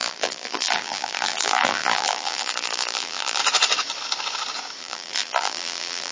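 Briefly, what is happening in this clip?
Scattered small clicks, taps and scrapes of a screwdriver and hands working on a small plastic watch-winder motor gearbox to remove its bolt. A few sharper knocks stand out.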